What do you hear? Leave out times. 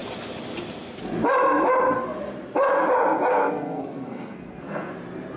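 Dog barking.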